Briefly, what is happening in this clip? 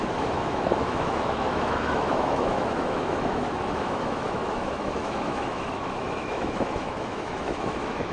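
Motor scooter running on the move, its engine hum mixed with road and wind noise, with a few short knocks from bumps along the way.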